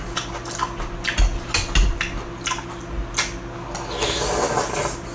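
Slurping and chewing of jjamppong noodles, with short clicks of chopsticks and spoon against the bowl. A longer slurp comes about four seconds in.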